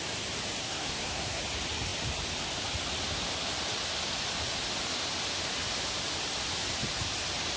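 Waterfall rushing steadily: an even wash of falling-water noise with no break.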